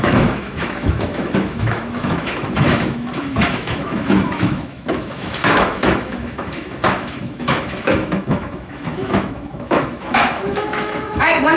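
Classroom noise: scattered knocks and clatter with faint murmuring voices, the sharpest knocks about halfway through and near the end.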